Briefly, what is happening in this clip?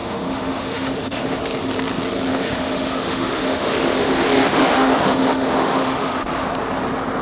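Roadside outdoor noise.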